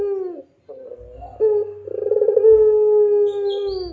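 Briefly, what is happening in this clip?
White ringneck dove (puter) giving long drawn-out 'pelung' coos: each opens with a rolling burr.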